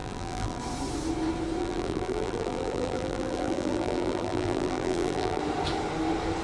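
Electric commuter train on the Tobu Tojo Line running by the platform, with a steady rumble and a humming motor whine that slowly rises in pitch. Brief hisses come about half a second in and again near the end.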